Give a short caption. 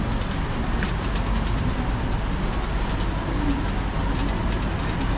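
Busy city street ambience: a steady rumble of traffic.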